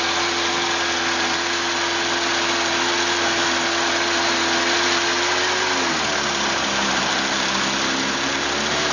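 Small boat's outboard motor running steadily underway, then throttled back about six seconds in, its drone dropping to a lower pitch.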